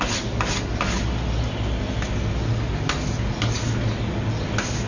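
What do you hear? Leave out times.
Hands kneading soft, oiled bread dough against a countertop: wet squishing and quick slaps that come in clusters, with a plastic bench scraper scraping the dough off the counter now and then. The oil is being worked into the dough.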